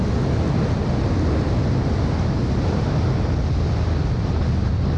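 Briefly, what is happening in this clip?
A motorcycle riding along a road, with steady wind rush on the microphone over the engine.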